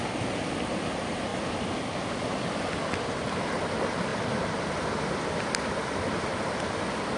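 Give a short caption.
A creek in flood after heavy rain: fast, turbulent floodwater rushing steadily. A few brief clicks come through it.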